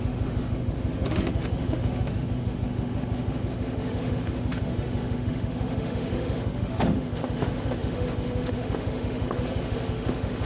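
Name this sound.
van engine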